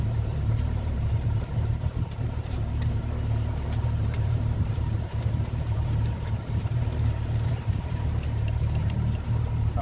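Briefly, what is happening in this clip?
A boat's outboard motor running at idle speed through a no-wake zone, a steady low drone.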